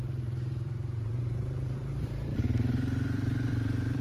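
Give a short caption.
ATV (quad bike) engine running while being ridden, heard from the rider's seat.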